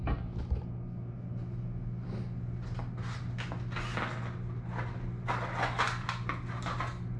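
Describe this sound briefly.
Tools and hardware being handled and moved about on a garage floor: scattered clicks, clatters and rustles.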